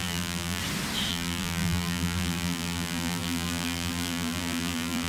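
Steady wind blowing through coconut palm fronds ahead of a rainstorm, with a short bird chirp just after the start and a fainter one about a second in.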